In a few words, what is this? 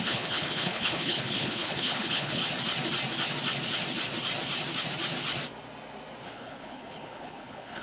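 wasabi grater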